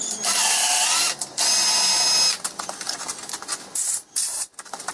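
Bosch cordless drill-driver run in two short bursts of about a second each, its motor whining steadily, followed by scattered clicks and knocks.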